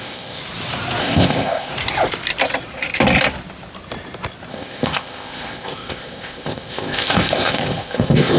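Scattered clicks and knocks inside a car's cabin, with one loud knock about three seconds in and a cluster of sharp clicks near the end. No engine running yet.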